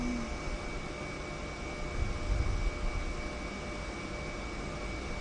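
Steady background hiss and low hum with a thin, constant high-pitched whine, and a brief low hum-like sound right at the start.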